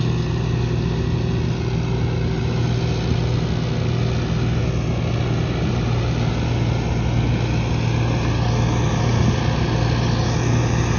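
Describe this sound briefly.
Diesel farm tractors running steadily under load, driving PTO-powered wheat-straw choppers.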